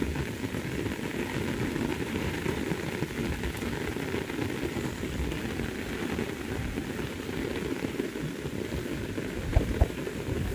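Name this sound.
rain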